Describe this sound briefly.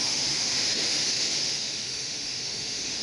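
Surf breaking, with wind on the microphone.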